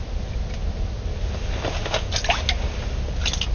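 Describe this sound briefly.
Handling noises at close range.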